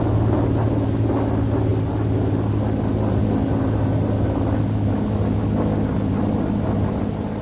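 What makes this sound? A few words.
aircraft engine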